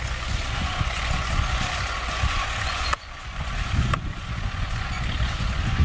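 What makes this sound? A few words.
tractor engine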